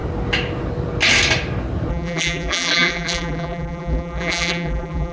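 Ratchet wrench clicking in a handful of short, irregular bursts as a sensor-bracket bolt is tightened, over a steady low hum.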